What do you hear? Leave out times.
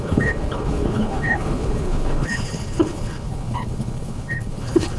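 Hospital patient monitor beeping faintly.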